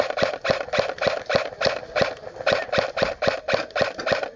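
Krytac CRB airsoft electric rifle firing semi-automatic in a rapid, steady string, about four to five shots a second.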